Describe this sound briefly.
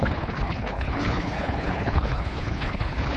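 Loud, steady wind buffeting the microphone, mixed with water rushing and spraying off the hulls of a Diam 24 trimaran sailing fast.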